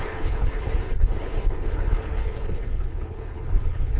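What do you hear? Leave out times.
Airbus Helicopters EC135 P2 (H135) helicopter with twin turboshaft engines, lifting off and climbing away: a steady turbine whine over the low beat of the rotors.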